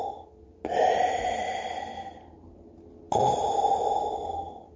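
A person imitating Darth Vader's mechanical breathing: slow, heavy, hissing breaths in and out, each about one and a half seconds long, with short pauses between them.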